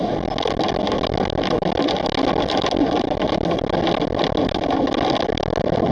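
Vehicle driving on a wet road, heard from inside the cab: steady engine and tyre noise with many irregular small ticks.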